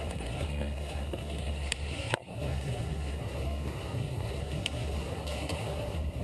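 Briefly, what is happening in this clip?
Steady low rumble of a player's footsteps and gear on the move, picked up by a helmet-mounted microphone, with a few sharp clicks scattered through.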